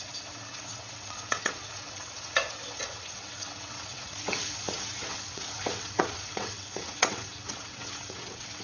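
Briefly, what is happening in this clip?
Beef brain frying in oil in a coated wok, with a steady sizzle and a wooden spoon scraping and knocking against the pan as it is stirred.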